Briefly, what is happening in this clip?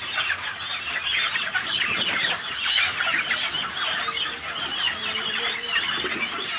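A large flock of white broiler chickens calling together: a dense, continuous chorus of many overlapping short squawks and clucks.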